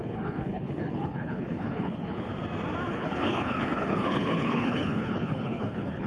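Wicked Twister impulse roller coaster train running along its track: a steady rumble that swells about three to five seconds in, with people's voices over it.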